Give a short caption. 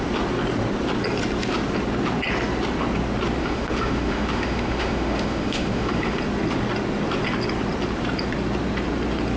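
A person chewing a bite of fried bluefish.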